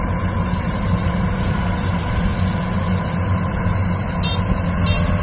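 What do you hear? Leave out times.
Kubota rice combine harvester's diesel engine running steadily as it cuts and threshes rice, a low even drone that eases a little as the machine draws away.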